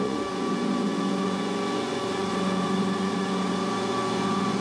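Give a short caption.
Opel Calibra ITC race car's 2.5-litre V6 running, cutting in suddenly a moment in and holding a steady note, with a few brief rises and dips in revs.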